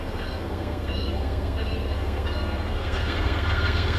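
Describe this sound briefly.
MBTA commuter train coaches rolling past.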